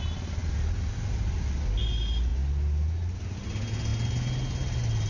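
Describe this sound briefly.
A steady low rumble of outdoor background noise.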